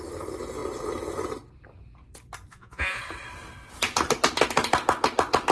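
Two people clapping quickly, about eight claps a second, over the last two seconds, cutting off suddenly. Before that, a person slurps soup broth from a plastic container.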